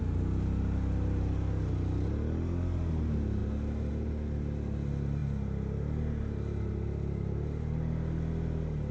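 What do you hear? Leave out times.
Arctic Cat ATV engine, freshly swapped in and being broken in, running under load while ridden slowly through mud and shallow creek water, its pitch rising and falling as the throttle changes.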